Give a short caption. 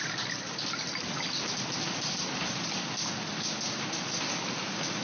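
Water dripping: irregular light drips and ticks over a faint steady hiss.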